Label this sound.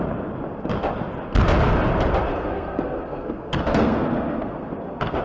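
fireworks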